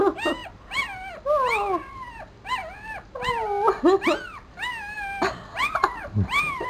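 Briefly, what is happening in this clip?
Newborn papillon puppy crying.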